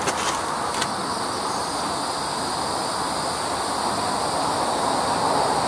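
Steady outdoor ambience of insects droning, with a few footsteps in the first second.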